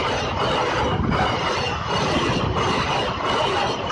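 Goods train wagons passing close by at high speed: a loud, continuous rush and rattle of wheels on rails that swells and dips in a regular beat about every 0.7 s as the wagons go by.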